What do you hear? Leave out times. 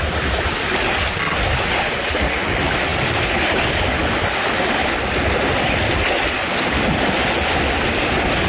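Wind buffeting the microphone over the steady rush and slap of water along the hulls of a Windrider 17 trimaran under sail, with a few sharper splashes.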